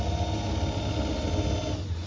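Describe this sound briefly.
Cordless drill running at the plywood workbench top.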